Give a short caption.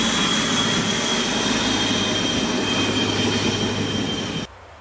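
HŽ series 7121 diesel multiple unit approaching and passing.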